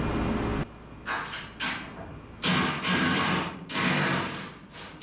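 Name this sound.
drill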